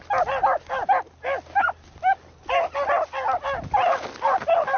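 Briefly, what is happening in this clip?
Beagles baying almost without a break as they run a rabbit on its scent, several voices overlapping.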